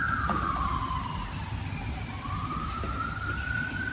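Emergency vehicle siren wailing, a single tone that falls slowly over the first two seconds and then rises slowly again, over a low background rumble.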